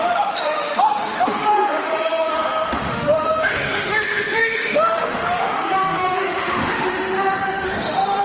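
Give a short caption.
Basketball bouncing on a sports hall floor amid players' indistinct shouts, all echoing in the large hall.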